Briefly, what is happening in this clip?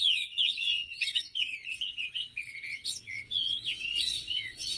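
Oriental magpie-robin singing: rapid runs of varied whistles and chirps in bouts, broken by short pauses.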